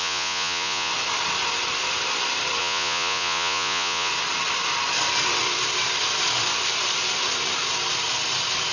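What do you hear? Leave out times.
Sawmill band saw headrig running with a steady whine.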